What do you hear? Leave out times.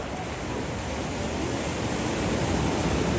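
Ocean surf washing onto the beach.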